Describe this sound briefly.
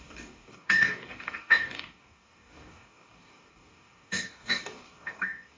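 Glass tea cups clinking and knocking as they are picked up and set down on saucers and the table. Scattered sharp clinks, some with a short ring.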